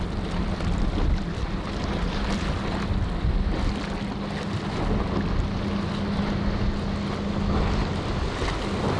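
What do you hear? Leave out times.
Outboard-powered center-console boats running through rough inlet water: a steady engine drone under breaking waves and heavy wind buffeting on the microphone.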